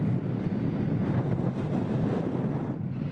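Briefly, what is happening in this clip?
Hero Splendor motorcycle riding at steady speed: a constant rush of wind on the microphone, with the bike's single-cylinder four-stroke engine running beneath it.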